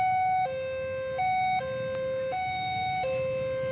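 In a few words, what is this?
crossing alarm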